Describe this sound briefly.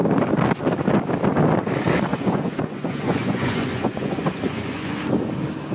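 Brasier racing car's engine running hard at speed, loud and noisy.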